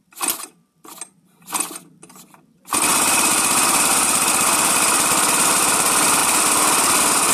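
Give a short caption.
57 cc four-stroke single-cylinder model-aircraft engine being hand-flipped by its wooden propeller.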